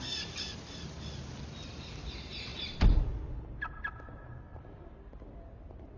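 Birds chirping rapidly and high-pitched, cut off by a single sharp, loud knock about two and a half seconds in, then a few faint high calls.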